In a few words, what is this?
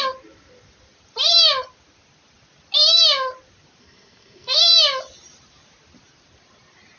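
kitten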